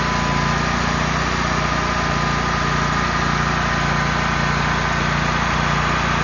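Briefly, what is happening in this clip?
Rayco RG 1625 stump grinder running steadily while its cutter wheel works a small stump.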